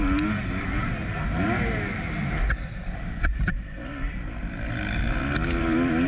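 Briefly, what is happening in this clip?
Motocross bike engine heard on board while racing, revving hard up and down through the gears.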